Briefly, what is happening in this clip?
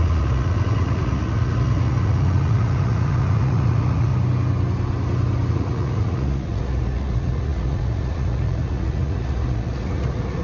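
12-valve Cummins diesel in a 1970 Ford F250 running under the load of a towed trailer, heard from inside the cab as a loud, low drone. Its pitch shifts a few times as the truck drives on.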